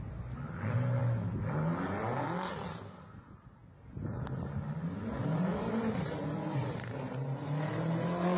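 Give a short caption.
BMW M5's twin-turbo V8 revved hard and let off again and again, its pitch climbing and falling in several long sweeps.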